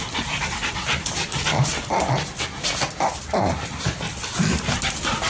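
Small pet dogs whimpering and yelping in four or five short calls, one sliding down in pitch, with light clicks between them.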